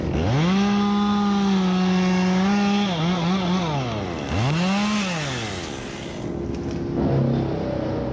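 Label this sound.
chainsaw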